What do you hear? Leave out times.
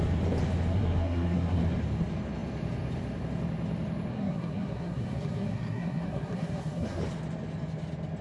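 Caterpillar C13 ACERT diesel engine of a NABI transit bus, heard from inside the bus, pulling under load.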